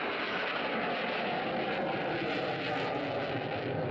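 Twin General Electric F404 turbofans of a McDonnell Douglas EF-18A Hornet jet fighter, a loud steady jet roar as the fighter manoeuvres overhead.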